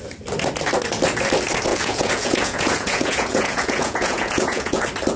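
Audience applauding: many hands clapping, starting about half a second in and thinning out near the end.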